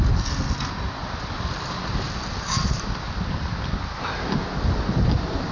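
Wind buffeting the microphone, a low uneven rumble that swells and fades, with a few faint knocks.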